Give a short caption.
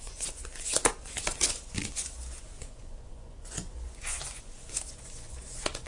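Oracle cards being handled and laid out on a table: irregular light snaps and slaps of card stock, over a steady low hum.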